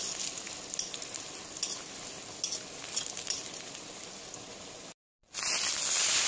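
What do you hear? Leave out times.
Chopped green chillies and garlic frying in oil in an iron kadai, a light sizzle with scattered pops.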